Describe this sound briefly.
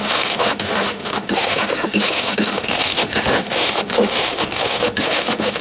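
Hands squeezing and kneading slime: dense, continuous crackling and popping of air pockets.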